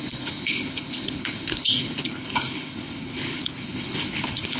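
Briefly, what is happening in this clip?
Raw eggs being beaten by hand with a silicone whisk in a plastic mixing bowl.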